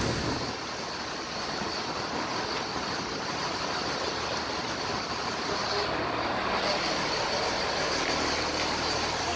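A boat's engine running steadily under a continuous rushing wash of water and wind, with a low hum underneath.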